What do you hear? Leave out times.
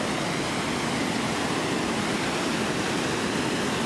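River Calder running high and fast over a stone weir.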